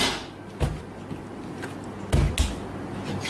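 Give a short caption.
A hand slapping and squashing sandwiches on a hard surface: a series of dull thuds.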